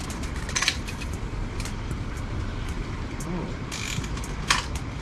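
Hand socket ratchet clicking in short, irregular runs as a fastener in the engine bay is worked, with a few louder metallic clicks about a second in and again around four to five seconds, over a steady low background rumble.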